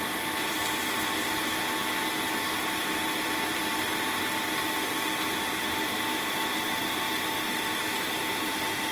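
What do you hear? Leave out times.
Jet airliner cabin noise during the taxi: the engines at taxi power and the cabin air running steadily, a constant rushing drone with a steady whine over it.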